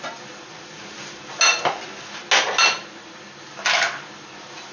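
Kitchen dishes clinking as a bowl is fetched and set down: a handful of sharp clinks between about one and a half and three seconds in, then a softer knock near four seconds.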